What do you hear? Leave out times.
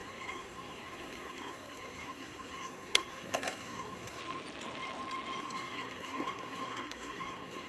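A bicycle being ridden, with a steady, faintly pulsing whine and a few sharp clicks.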